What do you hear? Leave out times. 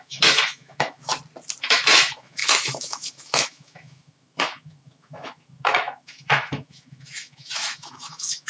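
Irregular knocks, scrapes and rustles of an Upper Deck The Cup hockey card box being unpacked: the cardboard box and the metal tin inside it handled and opened.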